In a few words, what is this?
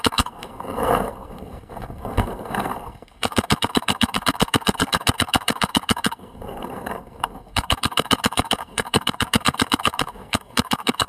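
paintball marker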